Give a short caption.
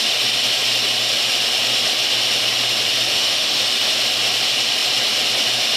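Electric diamond core drill on a floor stand running steadily with a high whine as its water-fed core bit cuts down into a concrete floor.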